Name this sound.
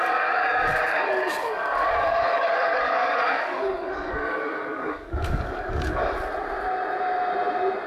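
howler monkey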